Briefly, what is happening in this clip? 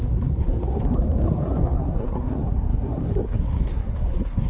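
Recumbent trike rolling along coarse asphalt: a steady low rumble of tyres on the road mixed with wind buffeting the microphone, with a few faint ticks.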